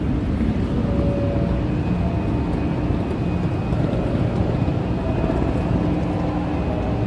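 Steady low rumble of a busy railway station platform beside a parked high-speed train.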